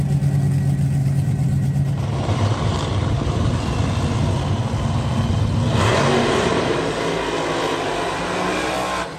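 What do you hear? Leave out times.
Vehicle engines running at a drag strip.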